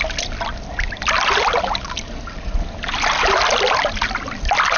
Sound effects > Natural elements and explosions
Light Splashing Waves
Some light splashing of water I recorded at a swimming pool in Italy in the summer of 2024. Recorded on a Zoom H4n Pro Black, slightly edited in Reaper, mostly cutting out some not so usable parts.
Swimming, Waves, Water, pool, Splash